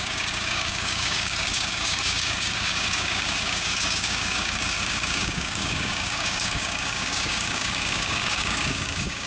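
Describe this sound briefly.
Vintage Fiat tractor engine running steadily at an even speed while pulling a hay rake.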